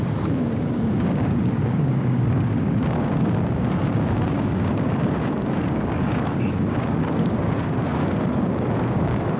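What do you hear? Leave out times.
Wind rushing over the microphone of a moving motorcycle, mixed with the steady running of its engine and tyre noise on the road.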